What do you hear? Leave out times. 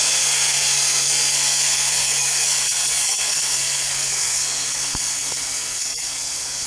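Compressed air hissing out of a Porter Cable air compressor's tank as it is bled down. The hiss starts suddenly and loud.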